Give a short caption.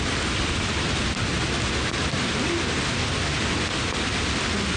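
Steady rain falling through woodland, an even hiss.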